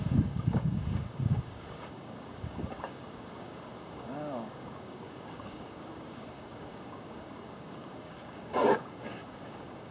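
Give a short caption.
Intermittent light clicks, taps and scrapes as epoxy resin is brushed from a metal paint tray onto a plywood panel.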